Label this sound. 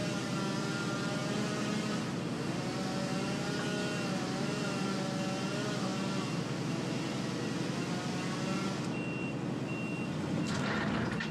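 reversing alarm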